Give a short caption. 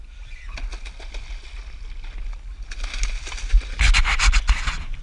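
Noise aboard a small boat at sea.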